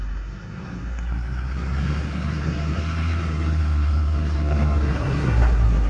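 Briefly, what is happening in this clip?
4x4 Ford pickup truck's engine running.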